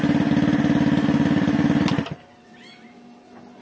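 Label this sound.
motorcycle engine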